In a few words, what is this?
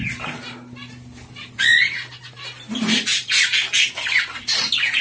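budgie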